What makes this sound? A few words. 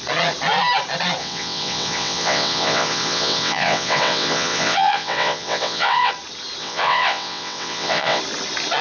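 goose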